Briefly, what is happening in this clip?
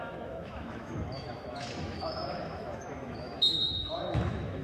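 Basketball game in a gymnasium: a ball bouncing on a hardwood court and sneakers giving short high squeaks, echoing in the large hall over players' calls and spectator chatter.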